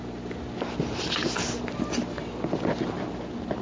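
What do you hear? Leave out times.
Small dogs play-fighting on a bed, nibbling and mouthing at each other.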